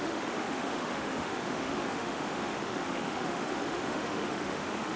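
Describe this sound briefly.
Steady, unbroken rush of water: heavy rain falling together with a fast-running creek.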